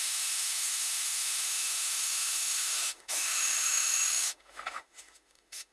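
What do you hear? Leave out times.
Power drill spinning a brass screw head coated in lapping compound against the SKS rifle's muzzle to lap the crown.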